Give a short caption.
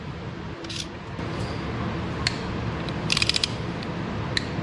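Socket ratchet clicking as small bolts are tightened.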